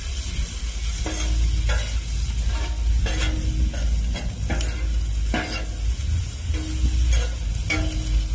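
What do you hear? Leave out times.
Sliced onions and bell peppers sizzling in butter on a flat-top griddle, with a metal spatula scraping and clacking against the griddle plate as they are turned.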